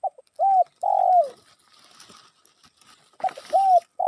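Spotted dove cooing: a three-note phrase (a short note, a coo, then a longer coo that falls away at the end), given twice about three seconds apart. It is the territorial call of a lure dove calling rival males.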